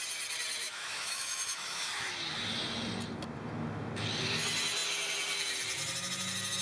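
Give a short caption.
Angle grinder with an abrasive disc grinding the bevel into an O1 tool-steel knife blade.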